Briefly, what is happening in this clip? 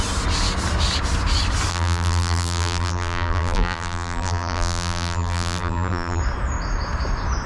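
Wind buffeting the microphone, a steady low rumble with patches of crackling, while small birds chirp in the background.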